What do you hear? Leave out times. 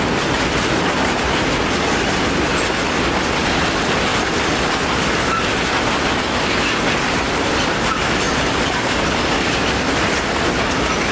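Freight train of tank wagons passing close by.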